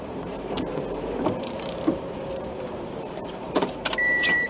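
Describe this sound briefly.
Car idling while being parked.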